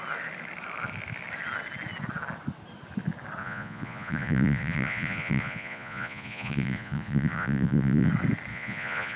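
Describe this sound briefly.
Chorus of frogs calling, many overlapping repeated croaking calls.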